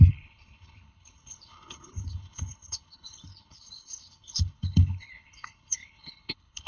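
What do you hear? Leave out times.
Small birds chirping and calling on and off, with scattered sharp metallic clicks and a few dull knocks as a small double-barrelled 6 mm Flobert pistol is handled and its mechanism worked.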